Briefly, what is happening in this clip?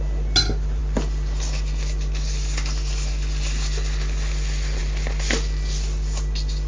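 Cutting-board prep sounds.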